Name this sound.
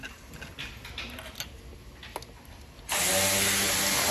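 power tool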